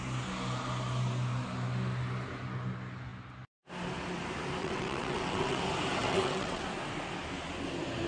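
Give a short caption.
Benchtop table saw running and ripping a reclaimed pine board.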